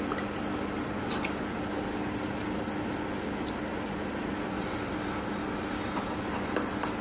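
Steady low hum with a hiss beneath it, and a few light clicks of chopsticks against a bowl, two of them close together near the end.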